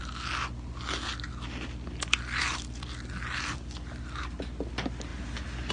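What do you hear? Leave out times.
Crunchy snack bitten and chewed close to the microphone: a string of sharp crunches, irregularly spaced, over a steady low hum.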